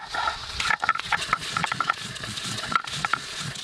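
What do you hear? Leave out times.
Pieces of stingray, coated in salt and turmeric, frying in oil in a wok: a steady sizzle with stirring.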